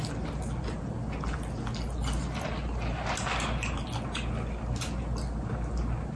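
Close-miked eating sounds: soft chewing and small wet mouth clicks, then a drink sipped through a straw, over a steady low hum.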